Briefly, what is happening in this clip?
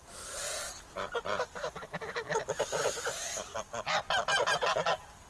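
A flock of domestic geese honking in repeated bouts, several birds calling over one another.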